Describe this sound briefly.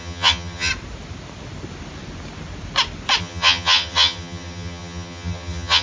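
Zebra finches calling: short, sharp chirps, some single and some in quick bunches of two to five, with pauses between.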